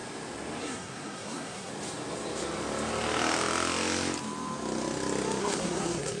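Motorcycle engines on the road: one goes by loudest about two and a half to three and a half seconds in, and another pulls up close and runs just after.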